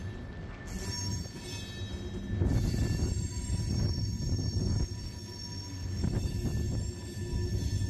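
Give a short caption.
Herzog hopper cars of a freight train rolling past with a steady rumble of wheels on rail.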